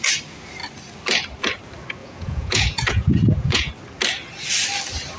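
Footsteps on a hard path: about seven irregular sharp scuffs and clicks, with a short hiss of movement near the end.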